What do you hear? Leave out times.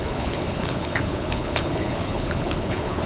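Wood fire crackling in a fire pit.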